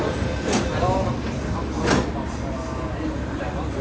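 MTR train's sliding passenger doors closing: a sharp knock about a second in, then the doors meeting with a louder thud about two seconds in, over the train's steady low rumble.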